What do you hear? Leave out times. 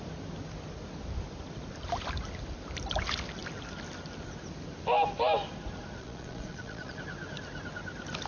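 Swans calling.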